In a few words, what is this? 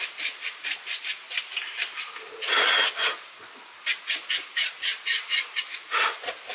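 screwdriver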